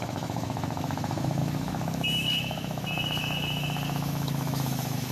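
High-pressure washer running with a fast rhythmic pulsing rumble as water is sprayed onto the tractor. A high steady tone sounds twice briefly near the middle.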